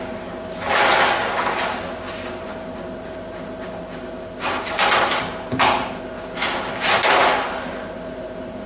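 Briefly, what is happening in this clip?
Wire dog crate rattling and clinking in irregular bursts as a puppy noses at its bars.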